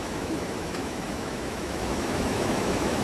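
Steady outdoor rushing noise, even and unbroken, with no distinct events.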